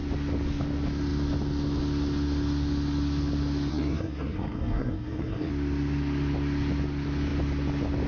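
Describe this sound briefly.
Boat engine running steadily under way, a constant low hum, with wind noise on the microphone.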